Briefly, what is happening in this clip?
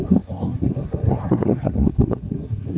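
A person talking, the words indistinct.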